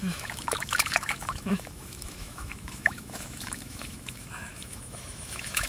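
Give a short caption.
Hands splashing and squelching in shallow muddy water while grabbing a wriggling fish, with irregular short slaps and splashes.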